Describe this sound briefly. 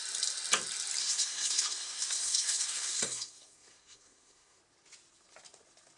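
Tap water running and splashing into a sink over a banknote held under the stream in rubber-gloved hands.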